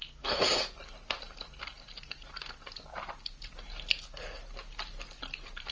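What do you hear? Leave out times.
Close-up eating sounds: thick noodles in sauce slurped and chewed, wet mouth sounds throughout, with several louder slurps at irregular moments.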